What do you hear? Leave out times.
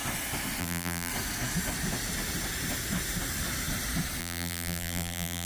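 Two steam tank locomotives, LNWR Coal Tank no.1054 leading, working a passenger train away.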